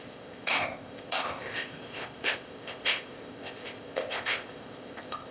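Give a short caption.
Hammer striking a cold chisel against a steel Mopar E-body front brake spindle, punching small dimples to make up a thousandth or two so the spindle sleeve holds tight.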